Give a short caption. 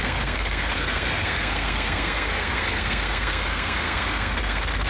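Steady, loud machinery noise with a low hum underneath, from a sand-sludge filter press plant running.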